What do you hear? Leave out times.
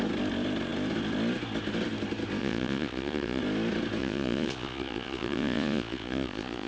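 Dirt bike engine running low and quiet.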